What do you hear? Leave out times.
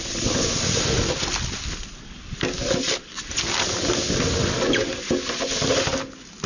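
Snow shovels scraping and chunks of heavy, wet snow knocking into a plastic jet sled, with a plastic tarp rustling, in an irregular run of scrapes and thuds.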